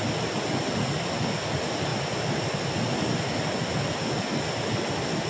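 Steady rush of a flowing river, an even noise with no breaks, with two faint steady high-pitched tones above it.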